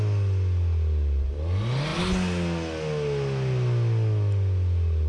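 Ford Fiesta ST engine revved twice through a newly fitted KMS Hurricane cat-back exhaust. The first rev is already falling away at the start; a second climbs sharply about one and a half seconds in, then the revs drop slowly back to idle near the end.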